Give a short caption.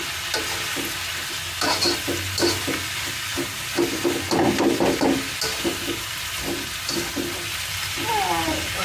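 Chopped pok choy stir-frying in a wok.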